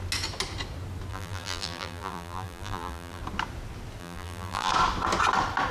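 Scattered light clicks and small rattles of a screwdriver prying at a plastic throttle-cable clip, then a quicker, louder run of clicking and rattling near the end as the clip is worked loose.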